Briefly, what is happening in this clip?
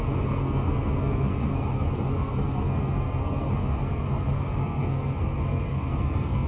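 Large farm machine engine running steadily.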